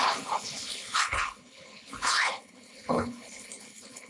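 Folded quesadillas frying in oil in a nonstick pan, with a spatula sliding under and turning them: about four short scraping, flopping bursts roughly a second apart over a faint sizzle.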